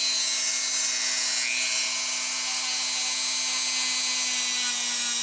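Handheld high-speed rotary tool running steadily with a fine abrasive bit, polishing the surfaces of a Glock trigger connector. It makes a steady whine over a constant hum.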